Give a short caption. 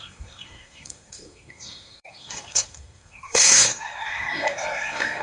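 Domestic chickens clucking, mixed with short, sharp knocks and clacks that come in clusters.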